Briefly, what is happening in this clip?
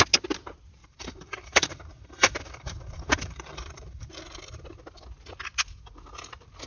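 Scattered plastic clicks, taps and knocks, with faint rustling between them, as the iBook G3 Clamshell's case parts and display bezel are handled and fitted back together.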